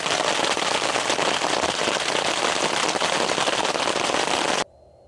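Loud, dense, steady crackling noise, like rain pelting a surface, that cuts off suddenly about four and a half seconds in.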